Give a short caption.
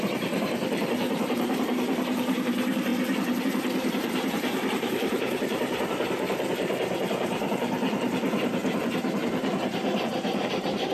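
Märklin Gauge 1 model steam trains running on the metal track: a steady rolling rumble of wheels on rails, with steam hiss from a locomotive's sound unit.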